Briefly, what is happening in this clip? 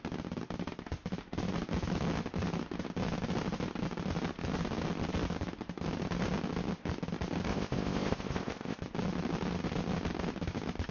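Fireworks finale: aerial shells bursting in a rapid, unbroken barrage of bangs and crackle.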